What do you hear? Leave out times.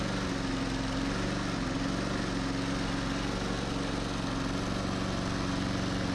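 Toro Super Recycler SR4 lawn mower's Briggs & Stratton 190cc single-cylinder engine running just after a cold start.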